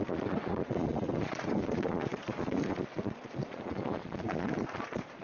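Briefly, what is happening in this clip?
Wind buffeting the microphone of a camera on a downhill mountain bike at speed, mixed with knobby tyres rolling over dirt, leaves and loose stones. Frequent quick rattles and knocks from the bike over the rough ground.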